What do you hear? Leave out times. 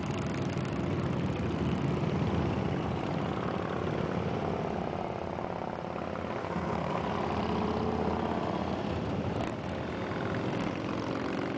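A long line of motorcycles riding past one after another at road speed, their engines running steadily, each bike's engine note rising and falling in pitch as it goes by.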